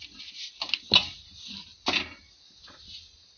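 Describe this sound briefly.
A wooden rolling pin rolls out roti dough on a wooden board. There are light, irregular wooden knocks, about eight spread over the stretch, with quiet rubbing between them.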